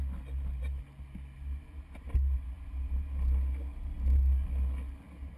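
Heavy low rumble surging and fading irregularly, typical of wind buffeting a microphone mounted on an open vehicle, with a single sharp knock about two seconds in.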